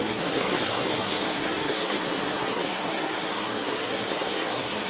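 Steady wash of sea surf, an even rushing noise mixed with some wind.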